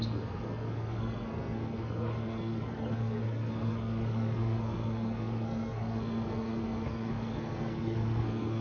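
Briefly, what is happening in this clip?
Electric commuter train standing at a station platform, giving off a steady low hum with an even rush of noise.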